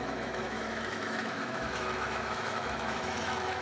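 Electric noodle-making machine running steadily with a constant motor hum, its rollers sheeting dough. The machine is rather noisy.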